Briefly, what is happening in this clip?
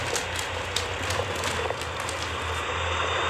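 MAN four-axle dump truck driving on gravel: its diesel engine runs with a low steady hum under a rush of tyre and road noise.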